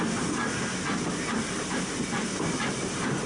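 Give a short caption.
A steam train of a small tank engine and wooden wagons running along the rails, a steady rumble with constant rattling and clicking of wheels on the track and some steam hiss.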